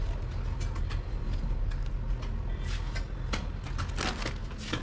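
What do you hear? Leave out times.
Handling of potting soil with a hand trowel and plastic soil bag.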